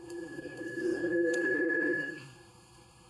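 A sustained ringing tone of several steady pitches swells louder for about two seconds and then fades out, with a couple of faint clicks at its peak.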